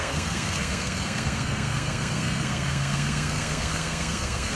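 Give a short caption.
Cars driving through a flooded road, their wheels pushing through deep water with a steady rushing splash that swells as each one passes.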